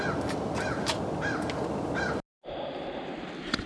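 A bird calling repeatedly, short calls about twice a second, over a steady outdoor hiss. The sound cuts off abruptly a little past halfway, leaving a quieter hush with a couple of faint clicks.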